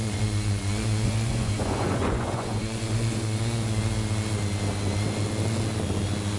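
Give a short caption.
A 3DR Y6 multirotor's six motors and 15-inch propellers running in flight: a steady drone with a thin high whine, its pitch wavering slightly as the motors change speed.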